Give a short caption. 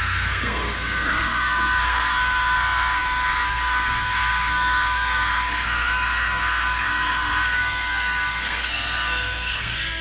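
Powertec TR 1700 electric hair clipper running steadily as it is passed over short hair at the nape.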